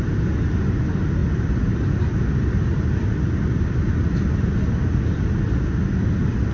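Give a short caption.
Boeing 787-10 cabin noise during descent: the steady rumble of the engines and airflow, heard inside the cabin.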